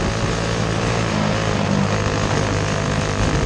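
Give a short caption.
Racing kart engine running hard at high revs, heard from on board the kart, its pitch wavering slightly up and down through the turns.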